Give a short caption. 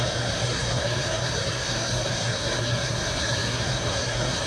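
Whitewater of a river standing wave rushing steadily, with a strong low rumble underneath.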